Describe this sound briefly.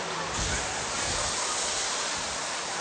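City street ambience: a steady wash of noise.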